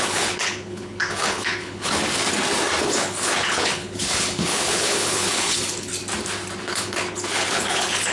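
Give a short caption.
A polystyrene shipping box being worked open by hand.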